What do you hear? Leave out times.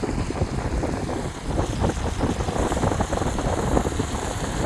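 Wind buffeting the microphone over the road noise of a moving car, heard from inside the car; a steady rushing noise that rises and falls unevenly.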